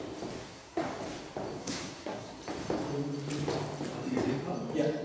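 Footsteps on a hard floor with indistinct voices, as people walk through and set off a tripwire.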